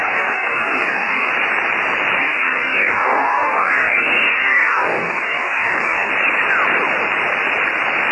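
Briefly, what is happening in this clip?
Receiver hiss and static from a Kenwood TS-480 HF transceiver tuned to the 20-metre amateur band.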